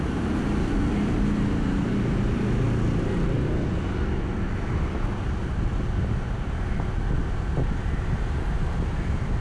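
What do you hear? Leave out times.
City street traffic heard during a drive.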